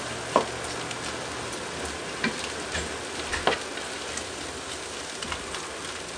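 Soy-sauce marinade boiling hard in a stainless steel pan, a steady bubbling hiss, with a few light knocks of a wooden spoon against the pan as the vegan beef slices are stirred.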